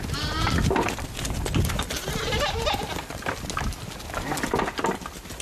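A flock of sheep bleating several times, short wavering calls from different animals, with scattered sharp clicks.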